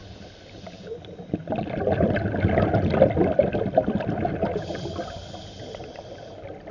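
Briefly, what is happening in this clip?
Scuba diver breathing through a regulator underwater: a short hiss on each inhale.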